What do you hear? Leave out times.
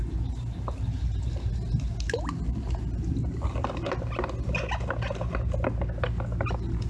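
Water dripping and trickling off a wet hand into a bucket, with scattered small clicks as giant mud snail shells knock together in the hand.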